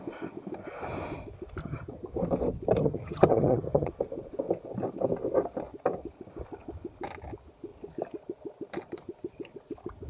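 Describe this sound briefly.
Water lapping against the hull of a small fishing boat in a quick, even patter, with scattered clicks from a metal jig and fishing tackle being handled.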